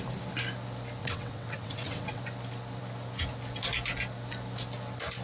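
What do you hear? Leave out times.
Scattered light clicks of typing a search, letter by letter, on a smartphone's touchscreen keyboard: about a dozen irregular taps over a faint steady hum.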